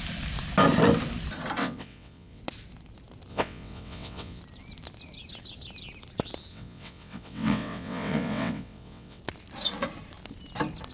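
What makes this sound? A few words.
cookware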